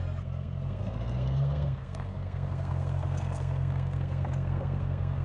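Pickup truck engine idling with a steady low rumble, its note rising briefly about one and a half seconds in, then settling back to a steady idle.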